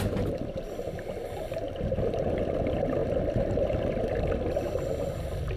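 Underwater sound heard through a camera housing: a muffled low rumble with the gurgle and crackle of a scuba diver's exhaled regulator bubbles, picking up again about two seconds in.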